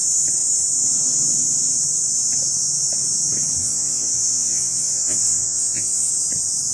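Steady chorus of cicadas: one continuous, loud, high-pitched buzzing drone that never lets up.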